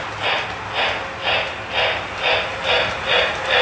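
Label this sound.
model train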